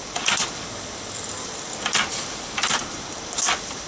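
Four short, sharp metallic clicks at an uneven pace, less than a second apart after the first, from a Mamod SP7 model steam engine being handled by hand. There is a faint steady hiss underneath.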